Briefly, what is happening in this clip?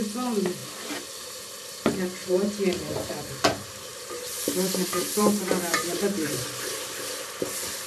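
Chopped tomatoes frying in hot oil with onions in an aluminium pot, sizzling steadily.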